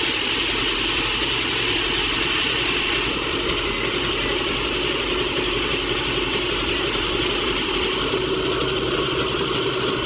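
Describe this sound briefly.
Large truck's diesel engine running steadily, with no revving.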